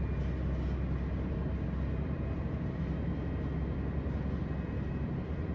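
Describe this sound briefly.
Scania L113CRL bus's rear-mounted straight-six diesel engine, heard from inside the passenger cabin, pulling away and accelerating.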